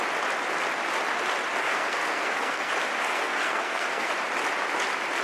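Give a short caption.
Sustained applause: many people clapping steadily and evenly, the audience joined by choir and orchestra members.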